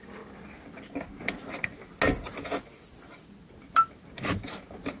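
Scattered plastic clicks and knocks from handling the wiring connector and its locking lever on the back of a car head unit; the loudest, a dull knock, comes about two seconds in, with a sharp click with a brief ring about three and a half seconds in.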